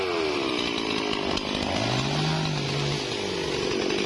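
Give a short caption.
Stihl MS440 two-stroke chainsaw running and cutting through a felled durian trunk.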